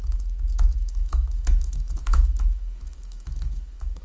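Typing on a computer keyboard: an irregular run of keystroke clicks, a few a second, over a steady low hum.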